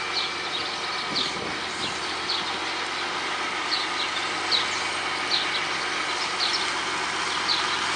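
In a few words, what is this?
truck engine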